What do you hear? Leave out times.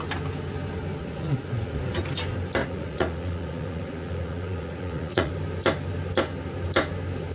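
A steady low kitchen hum with a run of sharp knocks.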